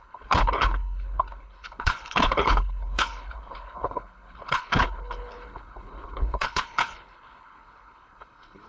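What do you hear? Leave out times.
Sharp, loud bangs and knocks in irregular clusters, often two or three in quick succession, muffled as if picked up through a camera housing mounted on a shotgun, over a low rumble.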